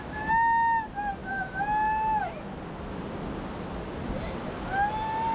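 A young child's high voice calling out three times in long, drawn-out calls, each rising and then falling in pitch, over a steady rushing noise.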